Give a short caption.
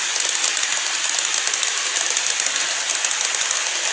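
Model train running on its track.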